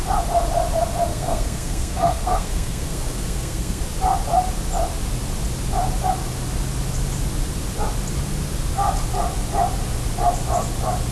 Soundscapes > Urban
Quinzano Verona Distant amb1
The distant rumble of Verona, Italy, recorded from the heights of Quinzano hills in the afternoon of the january 1st. Low roar of the city, a few birds, dogs, some firecrackers. Wide AB omni stereo, recorded with 2 x EM272 Micbooster microphones & Tascam FR-AV2
distant, verona